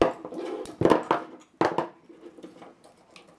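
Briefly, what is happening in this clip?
Pliers cutting and twisting the nickel tabs off 18650 lithium-ion cells in a laptop battery pack: irregular metal clicks, snips and clinks, with crinkling of the insulation paper.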